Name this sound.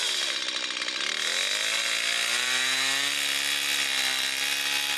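chainsaw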